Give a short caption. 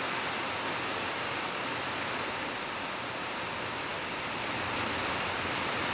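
Heavy rain pouring down, a loud, dense, steady hiss.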